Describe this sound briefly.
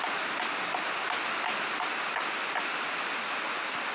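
A chunk of wood striking the top of an upright wooden stake to drive it into the sand.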